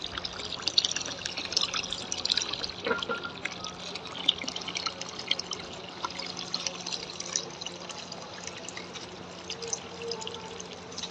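Water from a stone fountain's spout falling in a steady stream into a stone basin of water and pebbles, splashing and trickling continuously, with a faint steady low hum underneath.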